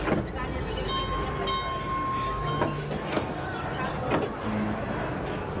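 Mine ride train cars rolling along the track, with sharp wheel clicks over the rail joints about once a second over a steady rumble. A steady high tone sounds for about two seconds, starting about half a second in.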